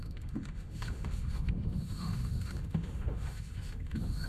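Fishing reel drag whining as line is pulled off in short spells, three times, over the steady low rumble of the boat's engine and water.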